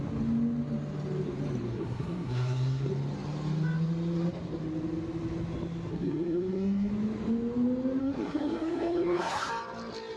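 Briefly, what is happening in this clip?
Ferrari 458 V8 engines running loud in traffic, climbing in pitch under acceleration and dropping back at each gear change.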